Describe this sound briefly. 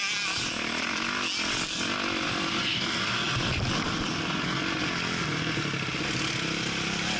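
Onboard sound of a Kawasaki KX450F four-stroke single-cylinder motocross bike being ridden hard on a dirt track. The engine revs rise and fall through throttle and gear changes, with wind rushing over the microphone.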